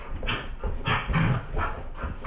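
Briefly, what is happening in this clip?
Belgian Sheepdog chasing its tail in tight spins.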